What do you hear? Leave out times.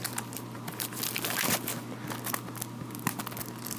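Plastic shrink-wrap being picked at and torn off a CD jewel case. It starts as scattered crinkles and clicks.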